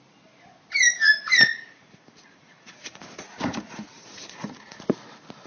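Australian magpie singing a short burst of about four loud fluting notes, each dropping in pitch, about half a second in.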